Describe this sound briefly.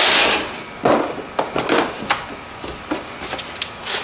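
Handling noise from a plastic laptop being turned over on a workbench.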